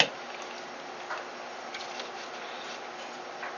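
Small plastic parts being handled: a sharp click about a quarter second in, then a few faint ticks, as the wiring and battery are pressed down into the plastic work-light housing.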